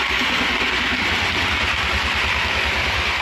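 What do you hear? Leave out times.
Hornby model Class 370 APT train running past on model railway track: a steady whirr and rumble of wheels on rail that grows louder as the coaches go by, with a fast low pulsing and a few faint clicks.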